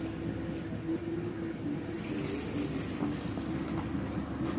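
Small plastic wheels of a toy doll's pram rolling over paving tiles, a continuous rumbling hiss with a few faint clicks.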